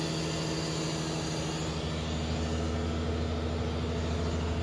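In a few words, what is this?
boat engine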